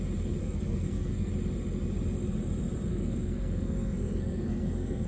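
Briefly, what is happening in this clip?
Steady low rumble of outdoor background noise, even throughout, with no distinct events standing out.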